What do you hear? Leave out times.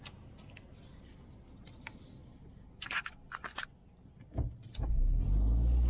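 Inside the cabin of a Hyundai i20 driving on a dirt track.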